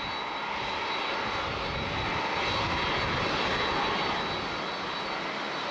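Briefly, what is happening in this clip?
Boeing 767 airliner's twin jet engines at takeoff thrust through the takeoff roll and lift-off.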